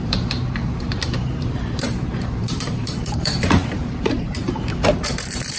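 Light metal clicks and taps from a 14mm socket on an extension as it is spun by hand to unscrew the oil gallery plug on a Suzuki Burgman 400 engine. The clicks come at irregular spacing, grow busier about one and a half seconds in and bunch into a dense run near the end.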